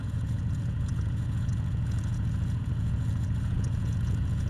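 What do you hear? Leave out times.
Vehicle engine running steadily under way, a loud low rumble that rises and falls a little with the throttle.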